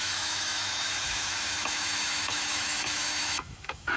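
Cordless drill running steadily, with a few sharp clicks, then stopping suddenly about three and a half seconds in; a few short clicks and knocks follow.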